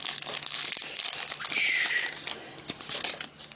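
Foil Pokémon booster pack wrapper crinkling and tearing open as the cards are pulled out, with a quick run of small crackles and rustles that dies down near the end.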